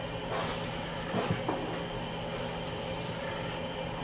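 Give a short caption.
Kitchen handling sounds: scattered knocks and clicks as fish fillets and plastic trays are handled on a cutting board, over a steady low electrical hum.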